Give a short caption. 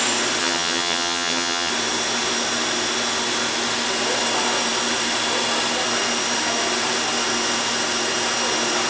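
CNC gun drill machine running: a steady mechanical whir and hiss with several steady tones over it, holding an even level throughout.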